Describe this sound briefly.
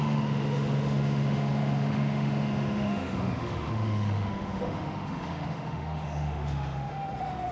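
Detroit Diesel 6V92TA two-stroke V6 diesel of a 1994 New Flyer D40 transit bus, heard from inside the passenger cabin.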